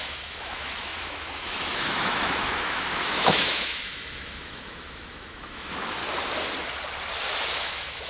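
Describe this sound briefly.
Small waves washing up onto a sandy beach, swelling and fading several times.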